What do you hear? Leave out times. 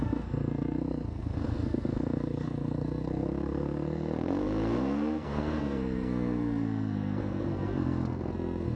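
Dirt bike engine running under the rider, heard from on the bike.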